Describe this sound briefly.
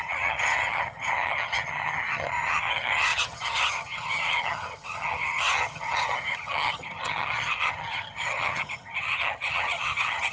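A flock of greater flamingos calling.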